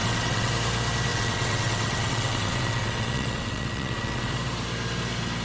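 Caterpillar 325CL excavator's diesel engine running steadily, a deep even hum with a thin high whine over it that fades out about four and a half seconds in.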